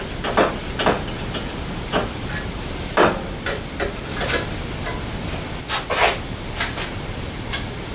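Irregular small metallic clicks and taps from a hex key and screws as an aluminium linear rail is fastened onto a T-slot extrusion. There is one sharper click about three seconds in.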